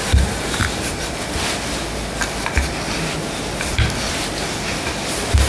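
Wooden rolling pin rolling out margarine shortcrust pastry dough on a floured silicone mat: faint, with a handful of soft, dull thumps at uneven intervals as the pin is pushed and pressed.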